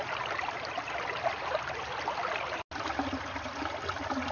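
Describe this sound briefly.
Field recordings of running water, a river and several forest streams, previewed one after another.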